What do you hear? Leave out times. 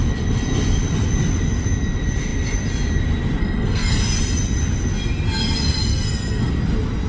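Double-stack intermodal freight cars rolling past on steel wheels: a steady heavy rumble.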